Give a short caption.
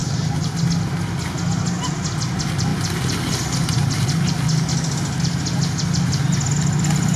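Steady outdoor background noise: a low, even hum with a high, rapidly pulsing buzz over it, with no clear animal call standing out.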